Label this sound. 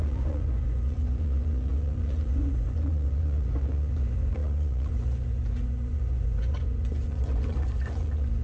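backhoe engine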